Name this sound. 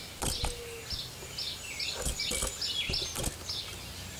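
ambience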